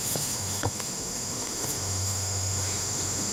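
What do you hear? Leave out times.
Steady, high-pitched chorus of insects trilling.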